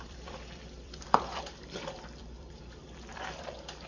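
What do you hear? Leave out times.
Wooden spoon stirring a saucy mix of macaroni, cabbage and tofu in a pot.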